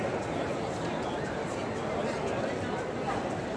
Sound effects > Human sounds and actions
ICC CROWD IN MAIN HALL AT INDABA .... 2025
Recorded inside the main exhibition hall at the 2025 South African Travel Indaba .
crowd, Expo, hall, people